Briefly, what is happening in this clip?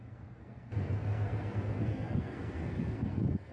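Street traffic noise with vehicles running past.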